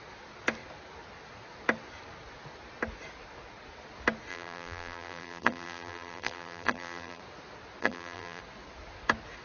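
Knife blade tapping a hard board as each cut goes through: sharp, evenly spaced clicks, about one a second.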